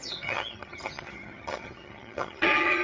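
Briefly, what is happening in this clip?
Footsteps on a gravel path.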